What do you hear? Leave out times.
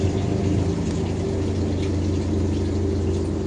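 Haier top-loading washing machine running its wool cycle.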